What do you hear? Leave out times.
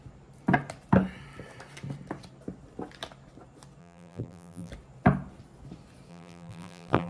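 A deck of tarot cards being handled and shuffled by hand.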